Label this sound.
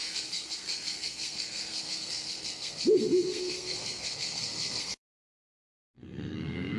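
cow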